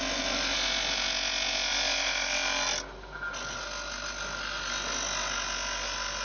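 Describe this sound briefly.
Electric power tool running at full speed with a steady motor hum.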